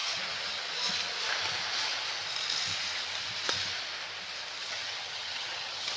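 Ice skate blades scraping and hissing on rink ice as skaters push off and glide, with one sharp click about halfway through.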